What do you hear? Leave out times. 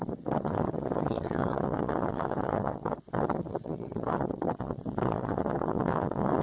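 Strong gusting wind buffeting the camera microphone, rising and falling.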